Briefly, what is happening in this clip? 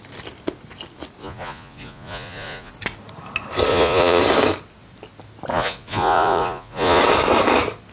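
Close-miked mouth sounds of a person eating spicy seafood jjambbong ramen.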